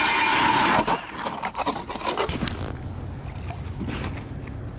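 StrikeMaster Lithium 40V electric ice auger drilling through pond ice, a loud steady motor whine that cuts off suddenly about a second in. Then scattered knocks and footsteps on the ice.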